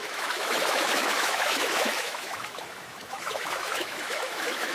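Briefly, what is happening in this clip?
Ocean waves breaking and washing up the shore.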